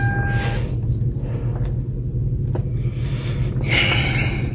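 Car engine idling, heard from inside the cabin as a steady low hum. A short beep sounds right at the start, and a brief hiss comes about four seconds in, with a few faint clicks.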